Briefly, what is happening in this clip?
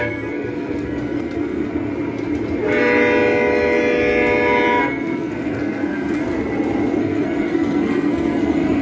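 Model diesel freight train running on its track with a steady rumble of wheels and motor.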